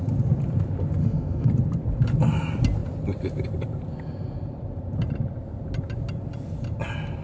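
Car running and rolling slowly, heard from inside the cabin: a steady low engine and road rumble with scattered small clicks and rattles.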